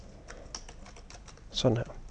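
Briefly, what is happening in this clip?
Typing on a computer keyboard: a run of irregular key clicks as a short line is typed and entered.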